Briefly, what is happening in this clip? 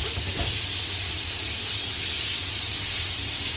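A steady hiss.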